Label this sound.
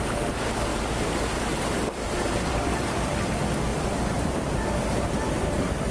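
rushing noise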